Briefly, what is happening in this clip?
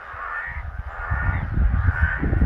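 Breeding chorus of green tree frogs (Hyla).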